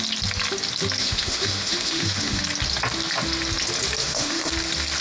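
Curry leaves and green chillies sizzling and frying in hot oil in a kadhai for the tempering, with a spatula stirring them and a few sharp pops and clicks over the steady hiss.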